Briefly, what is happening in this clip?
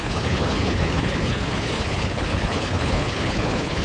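Waterfall: a steady, unbroken rush of falling water plunging into a canyon pool.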